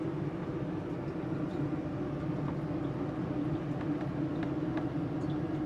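Steady mechanical hum with a constant low drone, like an appliance running in a small room, cutting in from silence just after the start.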